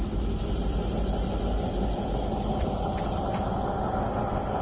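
A steady mechanical drone with a constant high whine, unchanging throughout, and a few faint ticks about three seconds in.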